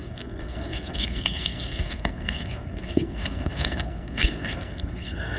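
Roxon Spark multitool pliers being handled and flexed in the hand: soft rubbing and a few light clicks from the plastic-clad handles and jaws, the two sharpest clicks close together about two-thirds of the way through.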